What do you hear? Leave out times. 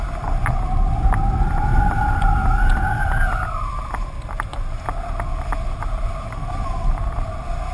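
Wind rushing over a camera mounted on a flying kitesurf kite.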